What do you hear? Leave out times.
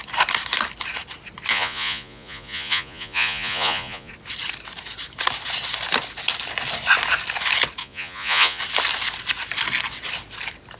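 Paper scraps rustling and crinkling as they are handled and shuffled through a stuffed paper pocket, with many irregular short, sharp crackles.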